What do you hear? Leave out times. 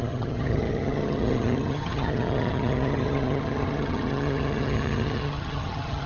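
Moto Guzzi V7 Classic's air-cooled OHV transverse V-twin running under way. Its pitch rises and falls through gear changes, with a few dips where it shifts, and otherwise holds a fairly steady speed.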